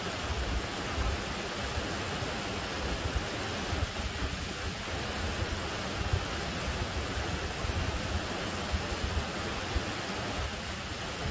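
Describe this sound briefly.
Creek water rushing down a small rocky waterfall: a steady, unbroken rush of white water.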